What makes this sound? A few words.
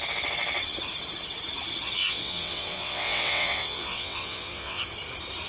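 frogs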